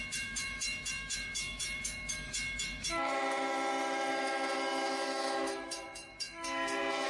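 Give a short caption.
A grade-crossing bell rings steadily while a diesel locomotive approaches, its low engine rumble building.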